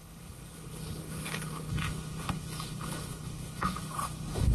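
Scattered clicks and scraping from the grass trimmer being handled and set in place, over a faint steady low hum, with a soft thump near the end.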